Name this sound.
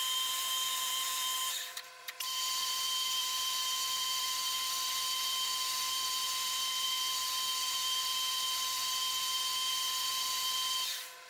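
metal lathe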